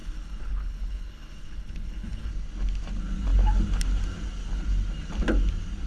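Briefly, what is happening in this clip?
Subaru XV driving slowly over a rough dirt track, heard through a camera mounted on the body beside the front wheel: a steady low rumble of tyres and body vibration, with a few sharp clicks scattered through.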